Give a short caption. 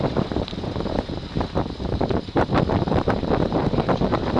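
Wind buffeting the microphone of a handheld gimbal camera carried in a vehicle on a rough dirt track. Under it runs a steady rumble, broken by frequent knocks and rattles.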